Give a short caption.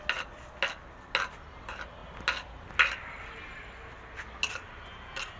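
A thin rod tapping and scraping on a concrete floor.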